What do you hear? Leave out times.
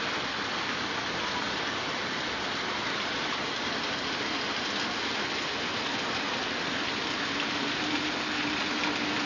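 Heavy rain pouring onto a flooded street and paving, a steady dense hiss.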